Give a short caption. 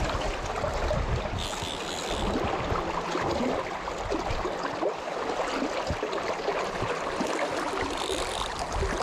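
Shallow, fast river current running over a rocky riffle: a steady rush of water close by.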